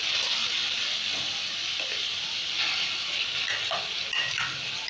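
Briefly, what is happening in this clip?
Oil with red chilli powder and ginger-garlic paste sizzling steadily in a kadai.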